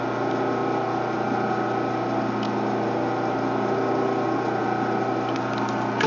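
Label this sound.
lathe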